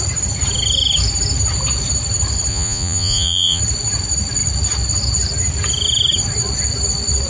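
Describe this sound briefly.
Insects trilling in a steady, high, continuous chorus.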